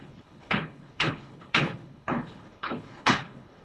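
Chalk writing on a blackboard: a run of about seven sharp chalk strokes and taps, unevenly spaced at roughly two a second, each fading quickly.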